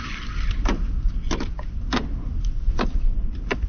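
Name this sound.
boat handling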